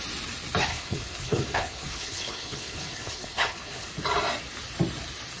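Sliced red onions sizzling as they sauté in a nonstick frying pan, stirred with a metal spatula, with a handful of short scrapes and taps of the spatula against the pan.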